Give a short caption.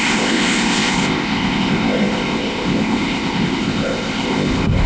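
Gravity-feed airbrush hissing as it sprays paint onto a 3D-printed toy part, over a steady background of noise.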